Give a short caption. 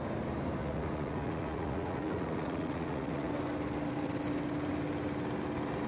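Susmatex crochet knitting machine running at full speed while knitting elastic tape.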